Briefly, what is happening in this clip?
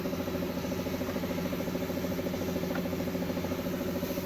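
Handheld electric angle grinder running steadily, its disc grinding the friction material of car brake pads.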